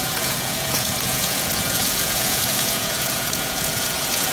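Barbecue-sauced chicken leg quarters sizzling on a grill grate over a hickory wood and charcoal fire: a steady hiss with many small crackles and pops.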